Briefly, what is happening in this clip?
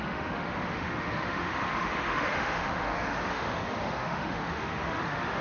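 V/Line A class diesel-electric locomotive approaching at low speed.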